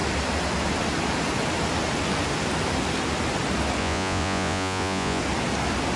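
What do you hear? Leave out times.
Waterfall: a steady rush of falling water over rocks, with a low rumble underneath.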